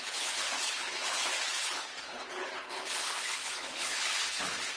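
Crumpled packing paper rustling and crinkling loudly as it is pulled out and handled, in several swells of about a second each.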